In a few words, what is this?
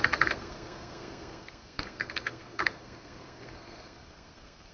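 keyboard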